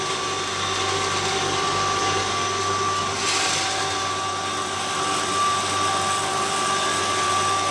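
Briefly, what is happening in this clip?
A 3 HP pulverizer grinding cotton seed for cattle feed, its motor and beater running with a steady high whine over a low hum.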